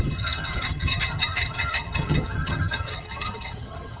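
A spectator's cowbell shaken in rapid, repeated clanks, cheering on passing marathon runners, with voices in the background. The clanking stops just before the end.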